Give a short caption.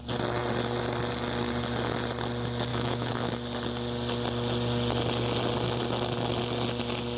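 High-voltage electric arc burning into a pumpkin's skin from the tip of a metal probe: a loud, steady buzzing hiss over a low hum.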